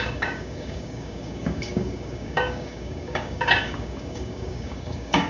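A spoon clinking and knocking against a glass dish and a speckled-coated saucepan as chicken fillets are scraped out of the dish into the cream sauce: about eight light, separate clinks with a brief ring.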